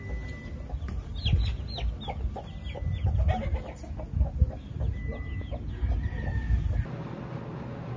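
A hen clucking over and over, with high, quickly falling peeps from chicks mixed in. The sound cuts off about six and a half seconds in, leaving a steady hiss.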